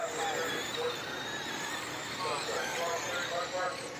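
A pack of 12T Mud Boss RC dirt modified cars racing, their electric motors and drivetrains giving a steady, high-pitched whine that wavers slightly. Background voices are mixed in.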